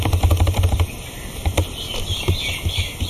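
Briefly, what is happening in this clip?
Computer keyboard being typed on: an uneven run of key clicks.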